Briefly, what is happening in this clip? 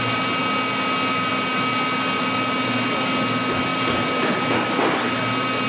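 Steady hum and whine of a hot-air plastic welder's blower running, one even pitch with no change.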